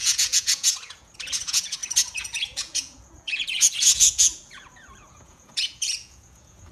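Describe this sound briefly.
A flock of budgerigars chirping and chattering.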